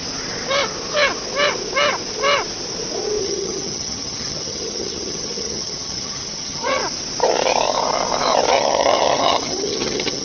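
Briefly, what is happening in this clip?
Abbott's booby calling.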